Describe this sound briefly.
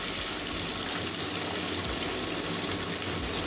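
Pieces of bata fish going into hot mustard oil and frying, a steady sizzling hiss. A few pops from the hot oil come first.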